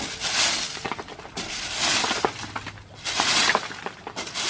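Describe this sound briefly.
Chickens clucking and calling.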